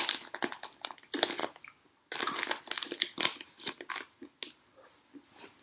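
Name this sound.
crinkling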